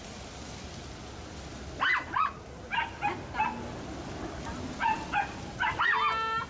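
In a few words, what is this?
dog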